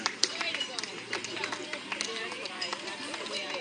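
Indistinct voices of people talking and calling out, mixed with scattered sharp clicks.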